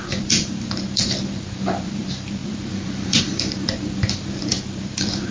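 Small metallic clicks of a hand-held lock pick working the pins inside a brass pin-tumbler lock cylinder, a few sharp ticks spaced irregularly, the loudest about two-thirds of the way in.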